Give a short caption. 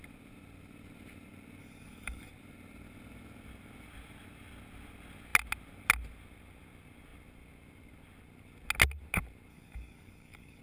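Off-road vehicle engine running steadily along a rough dirt track, with a drone of wind and engine noise.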